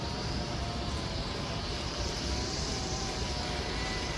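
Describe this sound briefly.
A Sydney Trains Waratah double-deck electric train running away into the distance: a steady hum with a few slightly wavering tones over a low rumble.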